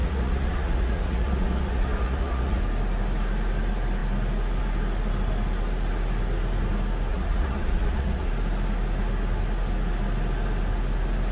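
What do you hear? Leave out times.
2011 Ford Fiesta's four-cylinder engine idling steadily, heard from inside the cabin.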